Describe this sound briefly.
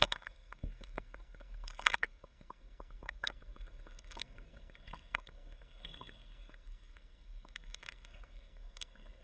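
Water sloshing and gurgling around an action camera held at the surface of a river, with a few sharp knocks.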